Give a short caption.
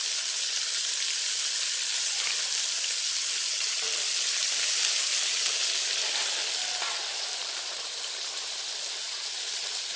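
Chilli-coated catfish pieces deep-frying in hot oil in a large metal wok.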